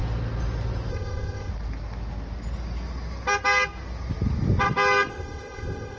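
SUV's car horn tooting in two quick double toots about a second and a half apart, a farewell as it drives off. Under it the BMW X5's engine runs with a low hum that swells briefly between the toots, then fades as the vehicle moves away.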